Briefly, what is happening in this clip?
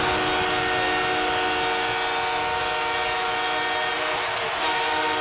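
Hockey arena goal horn sounding to signal a home Los Angeles Kings goal, over a cheering crowd.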